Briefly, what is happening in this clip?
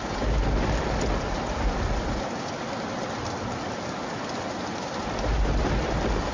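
Steady rain falling.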